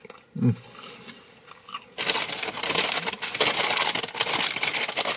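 A short low hum with the mouth full, then from about two seconds in a loud, continuous crinkling and rustling of paper food packaging.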